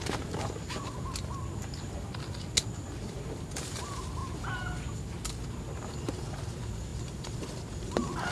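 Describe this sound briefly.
Chickens clucking now and then in short calls, with intermittent rustling and a few sharp cracks, over a steady high-pitched whine.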